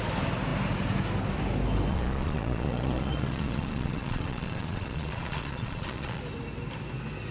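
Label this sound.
traffic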